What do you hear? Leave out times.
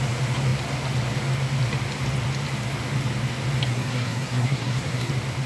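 Chopped onions sizzling in hot oil in a pot, stirred with a wooden spoon, over a steady low hum.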